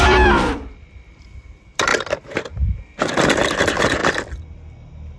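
A film soundtrack cuts off about half a second in; then die-cast metal toy cars clatter and rattle in a plastic bowl, in a short burst and then a longer one of about a second.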